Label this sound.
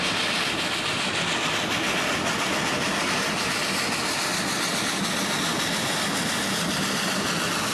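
steam locomotive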